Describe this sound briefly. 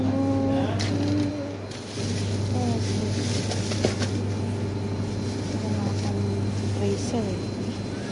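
Supermarket background: indistinct voices of other people, a few light clicks and knocks, over a steady low hum.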